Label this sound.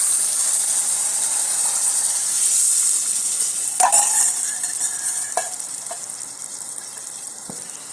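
frying food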